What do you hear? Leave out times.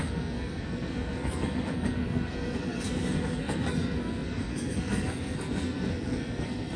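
Freight train cars, covered hoppers and tank cars, rolling past: a steady rumble of steel wheels on the rails.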